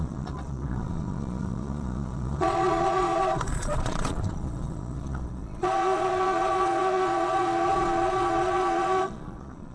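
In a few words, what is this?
car horn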